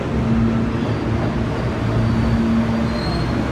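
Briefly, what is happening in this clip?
Kawasaki R160B New York City subway train pulling in along the platform and slowing to a stop, with a steady low hum from the train over the station noise.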